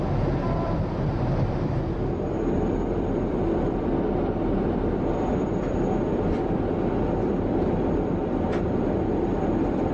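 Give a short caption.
Steady cabin noise of a Boeing 787-8 airliner in cruise: engine and airflow rumble with a constant hiss.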